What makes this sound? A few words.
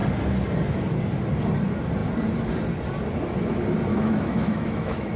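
steam locomotive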